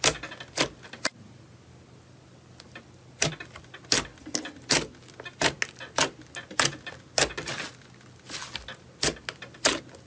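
A hand squeezing and kneading thick slime, giving irregular sharp pops and crackles, several half a second in clusters. The sound cuts off abruptly near the end.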